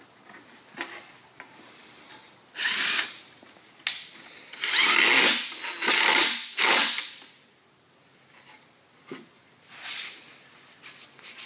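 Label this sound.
cordless drill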